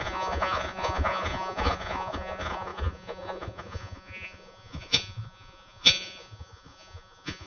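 A slotted spatula stirring thick sauce in a nonstick saucepan, a rhythmic scraping at about two strokes a second that fades out about three and a half seconds in. Then come two sharp knocks about a second apart, the loudest sounds, and a fainter knock near the end.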